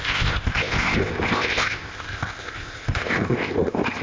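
Whitewater churning around a kayaker's helmet-mounted camera as the kayak runs a steep cascade, with the camera going under the water. There is a sharp knock a little after three seconds in.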